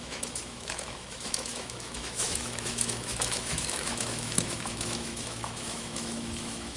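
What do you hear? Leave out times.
A horse's hooves striking soft arena sand as it walks, in irregular, muffled footfalls, with a low steady hum underneath.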